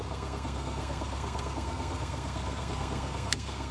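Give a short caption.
An engine idling steadily under the whole stretch, with sharp metal clanks from a hammer and tire bar working a steel wheel rim.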